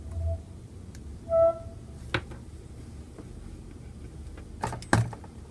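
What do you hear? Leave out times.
Small plastic connectors and wire leads handled and plugged together on a desktop. There are a few sharp clicks.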